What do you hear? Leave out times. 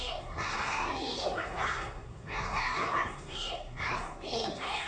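Children's voices reciting short phrases aloud, one after another with brief pauses between them.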